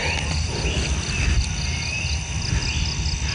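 Insects chirping in a rapid, even pulse, with a few short sliding calls and a low rumble underneath.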